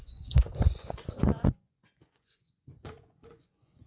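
A few knocks and bumps of a phone being handled, about half a second and one and a half seconds in, then the sound cuts out to silence for about a second before a few faint taps.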